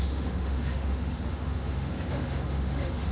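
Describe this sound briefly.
Small boat's engine running with a steady low drone as the boat moves across the water, with faint voices in the background.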